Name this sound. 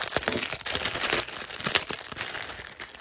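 packaging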